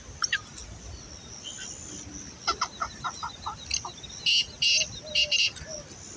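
Black francolin calling: a run of short notes, then four loud, harsh notes in quick succession near the end. Small birds chirp faintly in the background.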